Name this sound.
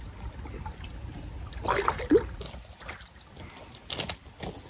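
fish splash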